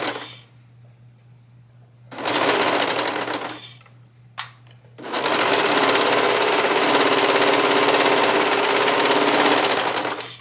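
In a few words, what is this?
serger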